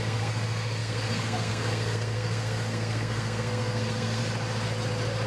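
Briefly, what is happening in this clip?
Chance Rides miniature train locomotive running at a steady pace, a continuous low drone with a steady hum from the engine and running gear as heard from an open passenger car behind it.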